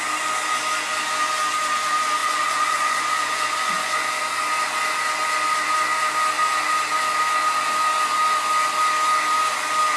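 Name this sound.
hair dryer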